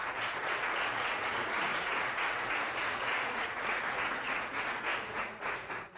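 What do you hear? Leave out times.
Audience applauding.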